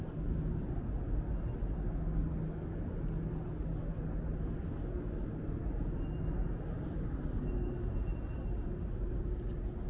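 Montreal Metro Azur rubber-tyred train running: a steady rumble with a low hum.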